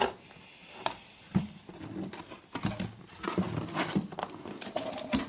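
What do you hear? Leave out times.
Packaging being handled: the cardboard box and moulded pulp inserts rustle and knock, with scattered sharp taps.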